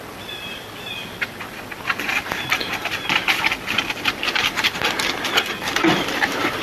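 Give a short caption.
Dogs' claws scrabbling and clicking against house siding and deck boards.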